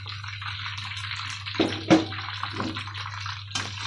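Small tofu pieces deep-frying in hot oil in a wok, a steady crackling sizzle as they finish frying golden. A few short knocks sound over it, the loudest about two seconds in and another near the end.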